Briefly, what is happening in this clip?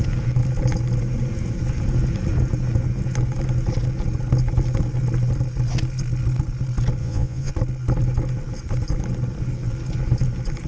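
Wind rushing over a bike-mounted action camera and mountain bike tyres running on a dirt trail at speed, a steady rumbling noise.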